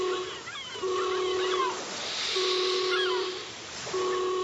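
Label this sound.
horn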